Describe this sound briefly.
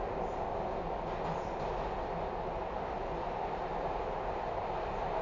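A SEPTA Broad Street Line subway train heard from inside the car as it runs through the tunnel.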